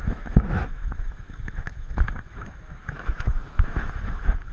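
Seawater sloshing and splashing against an action camera held at the surface, with small waves washing in. The water lands as irregular thumps and splashes, a few a second, with no engine or voice.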